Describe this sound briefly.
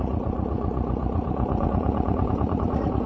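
Small tractor's engine running steadily while it pulls a multi-tine subsoiler through the soil.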